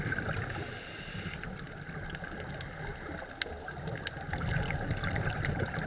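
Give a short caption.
A scuba diver breathing through a regulator underwater.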